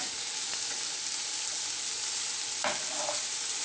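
Chopped onion and green chilli sizzling in hot oil in a frying pan while a steel spoon stirs them. The spoon knocks sharply against the pan a little before the end, and once more, softer, just before the end.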